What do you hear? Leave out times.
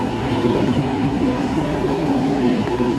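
Electric passenger train moving along the track beside the platform in an enclosed station: a steady rumble of wheels and running gear with a faint whine, growing gradually louder.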